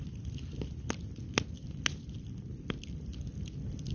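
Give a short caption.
Wood campfire burning.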